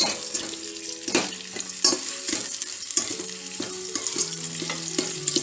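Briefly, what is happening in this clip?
Sliced onions and whole spices sizzling in hot oil in a steel pot while being stirred, with a steel spoon scraping and knocking against the pot several times.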